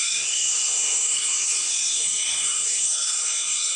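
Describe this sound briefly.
Handheld electric angle grinder with an abrasive disc grinding a steel knife blank cut from a chainsaw bar: a loud, steady high hiss of the disc on the steel over the motor's whine.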